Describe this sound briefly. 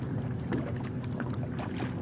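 Small fishing boat on a choppy lake: water lapping against the hull and wind on the microphone, over a steady low hum, with scattered small clicks and knocks.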